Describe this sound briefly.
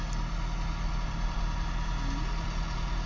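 Heavy diesel engine idling steadily with a low, even hum.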